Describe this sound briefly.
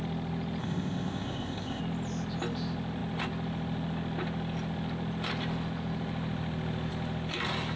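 Komatsu mini excavator's diesel engine running steadily as the operator works the bucket.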